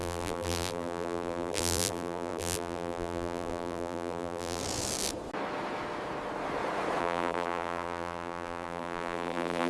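Irregular crackling over a steady rushing noise, which stops abruptly about halfway through; then ocean waves washing in and drawing back, swelling twice.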